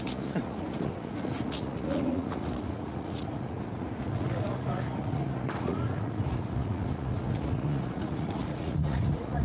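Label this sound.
pickleball paddle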